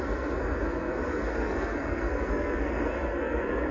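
Steady jet engine noise from a Swiss Air Force F/A-18 Hornet's twin turbofans as the jet moves slowly along the runway, with no rise or fall in level.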